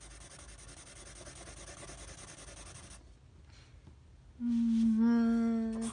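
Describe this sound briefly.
Felt-tip marker nib scratching over paper in quick back-and-forth strokes, filling in a large black area, stopping and starting now and then.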